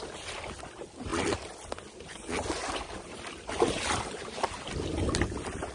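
Water splashing and sloshing around a kayak, rising and falling in uneven surges, with wind buffeting the microphone.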